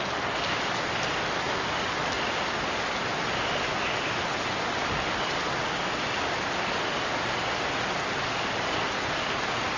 樹蛙亭庭園餐廳, 埔里鎮桃米里, Taiwan - Heavy rain
Frog chirping, Heavy rain
Zoom H2n MS+ XY